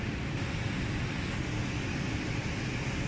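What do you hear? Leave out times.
Steady whir of equipment-room cooling fans with a low hum underneath and a faint constant tone.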